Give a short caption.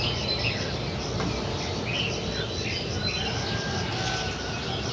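Small birds chirping and twittering: many short, quick calls scattered throughout over a steady background hiss.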